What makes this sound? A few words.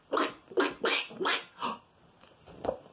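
human voice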